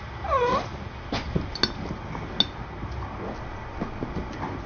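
A cat gives one short meow about half a second in, dipping then rising in pitch. A few sharp clicks or taps follow.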